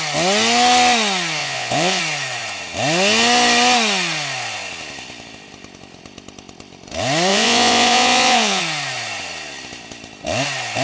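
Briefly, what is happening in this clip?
Chainsaw engine idling and revving again and again.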